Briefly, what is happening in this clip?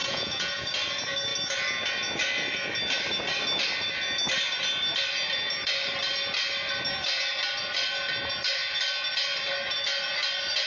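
Hand bells and cymbals clanging without a break in the ringing accompaniment of a Hindu arati, a dense metallic din of rapid strikes over steady ringing tones.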